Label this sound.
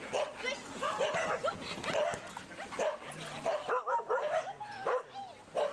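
dog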